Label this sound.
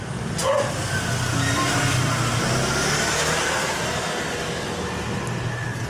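vehicle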